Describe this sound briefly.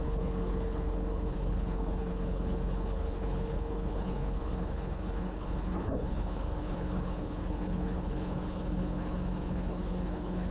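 Volvo A35 articulated dump truck running loaded with clay, its diesel engine and drivetrain heard from the dump body.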